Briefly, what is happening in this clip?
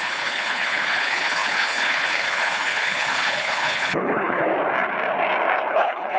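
Jet noise from F/A-18 Hornets' twin turbofan engines: a steady rush with thin high whine tones.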